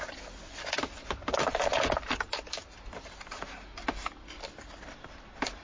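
A plastic screen-mount cover and its wire harness being handled and slid around: scattered light clicks and knocks of plastic, with a short spell of rustling clatter about one and a half seconds in.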